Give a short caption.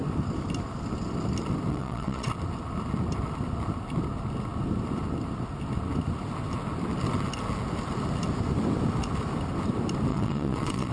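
City street traffic heard from a bicycle's handlebar camera.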